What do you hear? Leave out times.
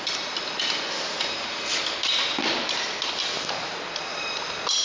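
Steel bolt, washers and wrench clinking against the steel tube frame of an ab exercise machine as a pivot bolt is fitted. Scattered sharp metallic clicks, some with a short ringing.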